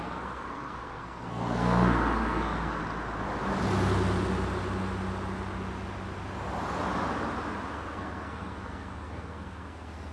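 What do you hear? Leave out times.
Several cars drive past one after another, each pass a swell of tyre and engine noise that rises and fades.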